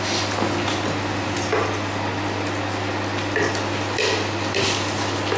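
Wooden spoon stirring a shallot and butter sauce in a stainless steel saucepan, knocking against the pan a few times, the sharpest a little past three and a half seconds in, while butter is worked into the sauce. A steady low hum runs underneath.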